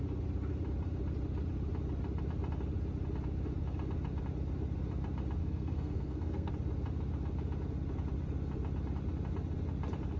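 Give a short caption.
Classic Volkswagen Beetle's air-cooled flat-four engine running steadily as the car drives, heard from inside the cabin.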